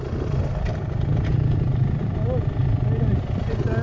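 Dirt bike engines idling with a steady low putter.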